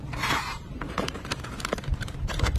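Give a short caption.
Close-up handling of packaging: crinkling plastic wrappers and rustling paper cards, with many light clicks and taps as items are set into plastic storage boxes.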